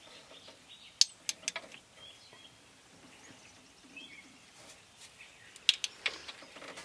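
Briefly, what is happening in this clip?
Sharp metal clicks and clinks of a ratchet and stud extractor being worked onto a broken, rusted bolt, in three short clusters. Birds chirp faintly in the background.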